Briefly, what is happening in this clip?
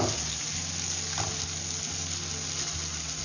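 Shredded chicken in tomato sauce sizzling in a frying pan as it is stirred with a plastic spatula, with a few knocks of the spatula against the pan.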